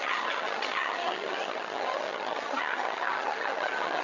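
A small dog barking in short, high-pitched yaps again and again while it runs an agility course, over a background of crowd voices in a large hall.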